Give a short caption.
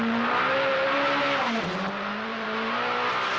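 Peugeot 405 Turbo 16 GR's turbocharged four-cylinder rally engine at full throttle.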